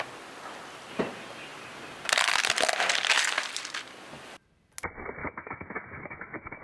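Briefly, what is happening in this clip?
Hollow plastic toy goose cracking and splintering as a car tyre crushes it, in several short bursts of loud crackling, with smaller ticks and scrapes of plastic pieces on concrete between them.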